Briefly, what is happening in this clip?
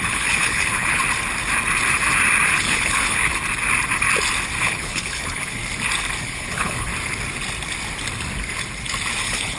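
Wind buffeting the microphone over choppy water washing against a paddled sea kayak's hull: a steady rushing noise with no break.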